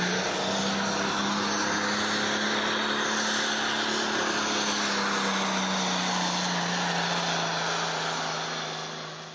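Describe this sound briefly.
Pulling tractor's diesel engine at full throttle, dragging the weight sled down the track. The note holds steady, sags slightly in pitch later on.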